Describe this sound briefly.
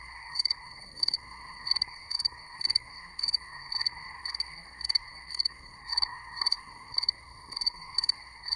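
Night pond ambience.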